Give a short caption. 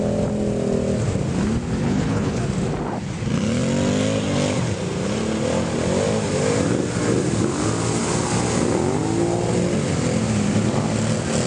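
Several ATV engines revving up and down, their pitches rising and falling over one another as the quads plough through shallow water. The water splashes and sprays around them.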